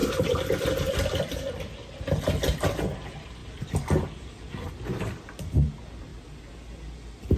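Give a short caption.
Water poured from a jug into a pitcher of blended pineapple and ice, in two pours.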